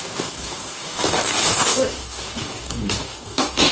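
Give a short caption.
Shiny metallic gift-wrapping paper being torn and crinkled as presents are unwrapped.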